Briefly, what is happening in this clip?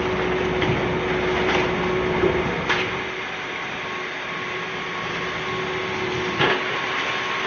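Excavator demolishing a building: its engine runs under load while debris crunches and grinds.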